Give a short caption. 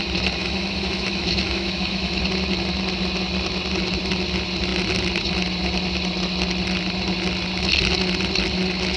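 Motorcycle engine running at a steady cruising speed, with road and wind noise.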